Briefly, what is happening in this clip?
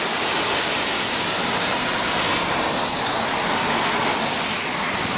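Road traffic on a wet road: tyres hissing as cars pass, mixed with wind noise on the microphone.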